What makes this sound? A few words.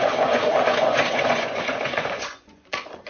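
pencil sharpener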